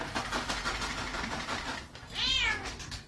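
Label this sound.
cat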